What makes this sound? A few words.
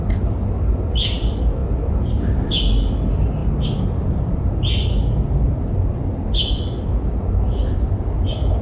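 birds and insects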